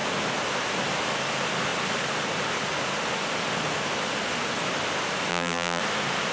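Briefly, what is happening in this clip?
A tall waterfall running: a steady, even rush of falling water.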